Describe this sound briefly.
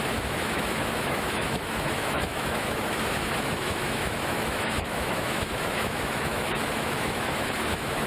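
High-performance powerboat running at speed: a loud, steady rush of wind buffeting the microphone and water spray off the hull.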